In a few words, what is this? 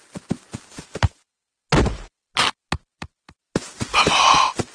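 clicks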